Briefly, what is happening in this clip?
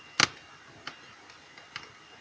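Sparse small clicks and taps, about six of them.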